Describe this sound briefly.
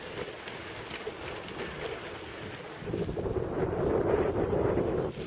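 Wind buffeting the camera microphone over the rattle and tyre noise of mountain bikes riding a dirt track.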